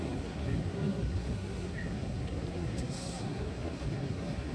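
Steady low rumble of an R68A subway car running through a tunnel, heard from inside the car. A brief hiss comes about three seconds in.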